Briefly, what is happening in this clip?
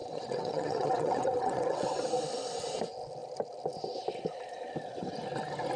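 Scuba diver's breathing heard underwater through a camera housing.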